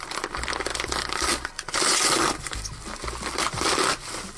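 Parcel packaging being torn open and crinkled by hand: several short bursts of rustling and tearing, the longest about two seconds in and the loudest about three and a half seconds in.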